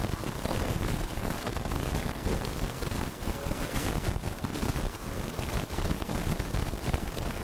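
Wind buffeting the microphone over steady outdoor street noise, a dense rushing roar with no clear voice standing out.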